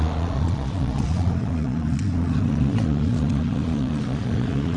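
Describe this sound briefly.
An engine running steadily with a low, even hum.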